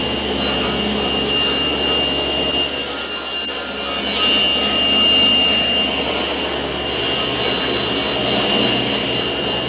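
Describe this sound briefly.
Cordless drill driving screws into a plywood crosscut sled in about five short bursts.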